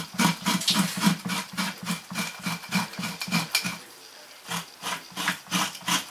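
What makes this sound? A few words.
hide scraping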